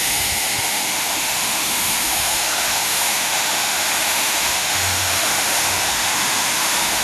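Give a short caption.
Waterfall rushing.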